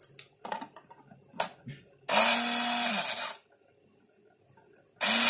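Emily EPB-62001 200 W push-to-run portable blender, run in two short pulses by pressing the mug down onto the motor base: each a loud steady whirr of about a second that starts and stops abruptly, the second beginning near the end. Before the first, a few light plastic knocks as the mug is seated on the base.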